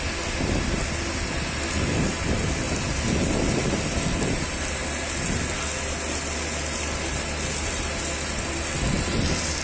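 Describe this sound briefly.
Submerged arc welding station running on a pipe seam.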